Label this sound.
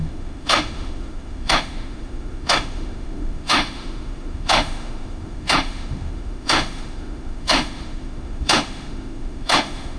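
clock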